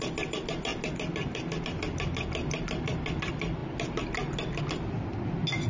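A fork beating raw eggs in a metal bowl: quick, even clinks of the fork against the bowl, about six a second, stopping near the end.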